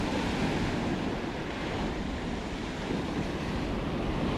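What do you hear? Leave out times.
Choppy surf washing onto a beach, with gusting wind rumbling on the microphone.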